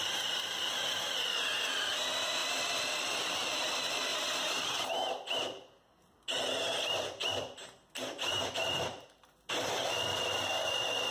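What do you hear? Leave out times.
Milwaukee M18 Fuel cordless drill boring a 1-inch self-feeding spade bit through three glued-together 2x4s.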